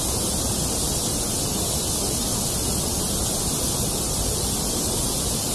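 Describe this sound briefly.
Steady, unchanging noise like a hiss, the background noise track of a subliminal audio.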